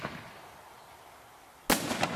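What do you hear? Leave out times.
Canister firework shells fired from a mortar tube: a sharp launch thump.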